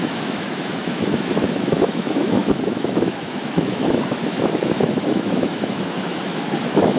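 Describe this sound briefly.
Ocean surf breaking and washing up a sandy beach, with wind buffeting the microphone in uneven gusts.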